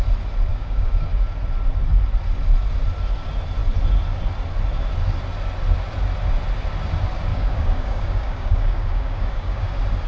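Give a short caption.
Car driving along, a steady low rumble of road and wind noise.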